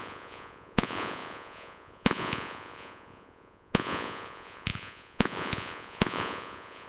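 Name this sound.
firework barrage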